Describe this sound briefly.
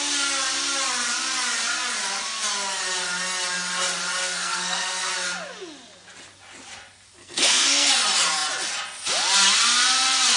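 Pneumatic grinder on an air hose working the steel edge of a pickup bed, its whine wavering in pitch as it bites the metal.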